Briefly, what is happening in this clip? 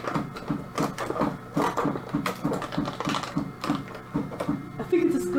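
Fingers and fingernails picking, clicking and tearing at the cardboard door of an advent calendar box, a quick run of small clicks and scratches, with a little murmured speech early on.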